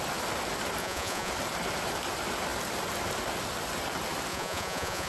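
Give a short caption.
Steady rain falling on wet ground and puddles: an even, continuous hiss with faint ticks of single drops scattered through it.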